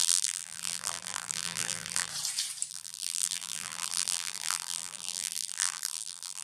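Dry fallen leaves crackling and rustling underfoot as walking goes on over the leaf litter, a dense run of small irregular crackles.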